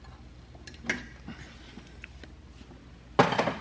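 A few light knocks and clicks as a piston and connecting rod are driven out of an engine block with a wooden hammer handle. Near the end comes a louder, short scraping rustle as the piston assembly comes free.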